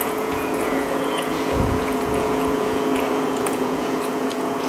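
A steady, even machine hum with a few faint clicks and a dull thump about two seconds in.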